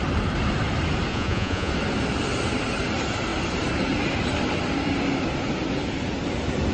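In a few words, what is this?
train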